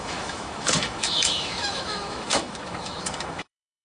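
A front door being worked: two sharp clicks about a second and a half apart over a low hiss, then the sound cuts out to silence near the end.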